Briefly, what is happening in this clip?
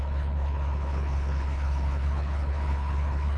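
Komatsu D60P bulldozer's diesel engine running steadily with a deep hum and a thin steady whine above it.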